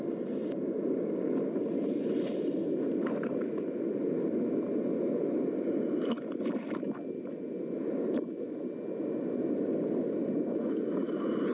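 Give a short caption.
Whitewater rapids rushing around a kayak, a steady, muffled roar of water picked up by the paddler's own action camera, with a few short knocks or splashes along the way.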